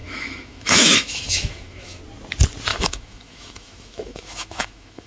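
A person's short, sharp burst of breath about half a second in, followed by a few faint clicks and small noises.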